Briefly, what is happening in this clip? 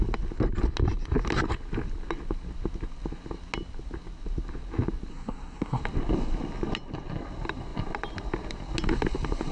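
Off-road 4x4 driving slowly over a rough dirt track: a steady low engine rumble.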